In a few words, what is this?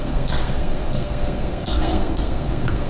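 computer mouse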